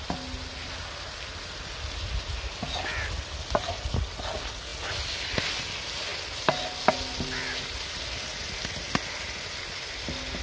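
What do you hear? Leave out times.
Marinated chicken pieces with onion, garlic and ginger sizzling on a large iron tawa while a wooden spatula stirs them.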